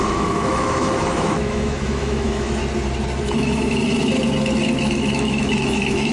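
Lifted pickup trucks' engines running as they drive slowly past. A steady high whine joins the engine sound about halfway through and cuts off near the end.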